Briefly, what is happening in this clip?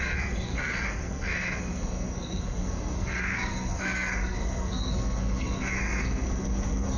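House crow cawing in runs of two to five short, harsh caws.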